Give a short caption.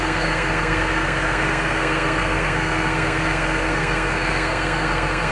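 Heavy machine's diesel engine idling steadily, heard from inside the cab as an even hum with no change in speed.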